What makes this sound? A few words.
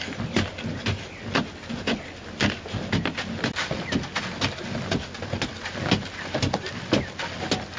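digging tool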